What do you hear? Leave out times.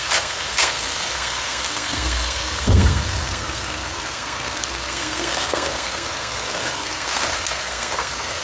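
Potato fries deep-frying in hot oil in a metal wok, sizzling steadily, with clinks and scrapes of a wire mesh skimmer stirring and lifting them.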